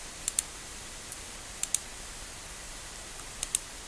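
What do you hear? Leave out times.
Computer keyboard keys clicking: a few scattered key presses.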